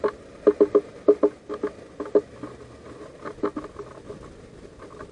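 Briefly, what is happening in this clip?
Great tit hammering at a seed held under its feet.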